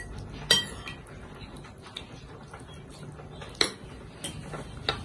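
Metal spoon and fork clinking lightly against a ceramic bowl while stirring instant noodles: a few faint, irregularly spaced clinks.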